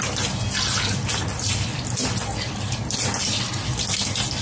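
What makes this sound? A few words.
sink tap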